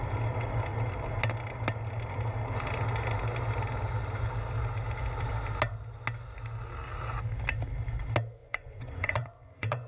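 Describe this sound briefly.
Wind buffeting the microphone of a bicycle-mounted action camera, with road and tyre rumble while riding.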